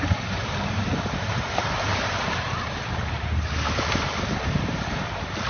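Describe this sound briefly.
Small waves lapping and washing up on a sandy, pebbly beach.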